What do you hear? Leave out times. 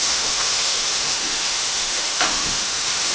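Steady sizzle of sausages frying in oil in a cast-iron skillet, with a few brief scrapes of a utensil stirring cabbage in an enameled pot.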